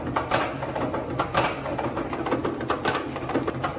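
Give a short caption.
Hollow-bead making machine running.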